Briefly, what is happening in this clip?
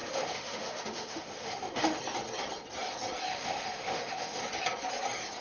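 A wire whisk stirring turkey drippings in the roaster pan: a steady wet swishing, with a few light clicks of the wires against the pan.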